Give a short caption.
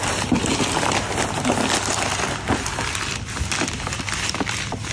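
Gift wrapping paper crinkling, crumpling and tearing in repeated bursts as a present is unwrapped.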